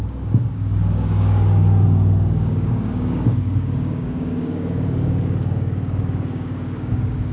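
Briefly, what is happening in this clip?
A motor vehicle's engine passing by.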